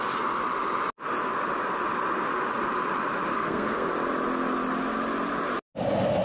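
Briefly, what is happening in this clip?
Used-oil stove burner running: a steady rushing noise of flame and air.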